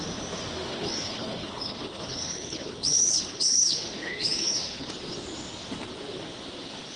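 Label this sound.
bird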